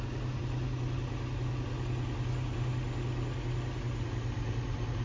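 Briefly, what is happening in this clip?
Loader tractor's diesel engine idling steadily just after a hard cold start, heard from inside the cab.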